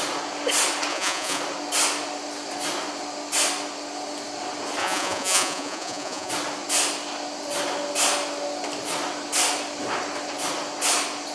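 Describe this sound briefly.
Vertical injection molding machinery running.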